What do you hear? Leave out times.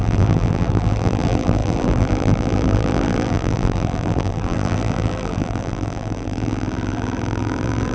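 Suzuki DR650 single-cylinder engine running on the move, its pitch rising and falling as the throttle and gears change, over a steady low rumble.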